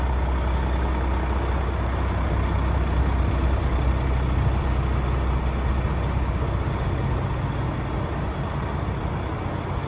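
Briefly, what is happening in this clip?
Paccar MX 460 six-cylinder turbo diesel of a DAF XF105 tractor unit idling steadily, a deep, even rumble that swells slightly a couple of times.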